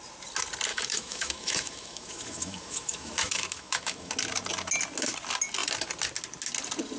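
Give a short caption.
Computer keyboard keys clicking and clattering as a gel cleaning putty is pressed and dabbed across them, in rapid irregular flurries with a few short lulls.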